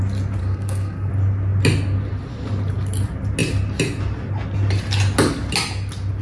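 Metal forks clinking and scraping on ceramic plates as two people eat noodles, with several sharp clinks spread through.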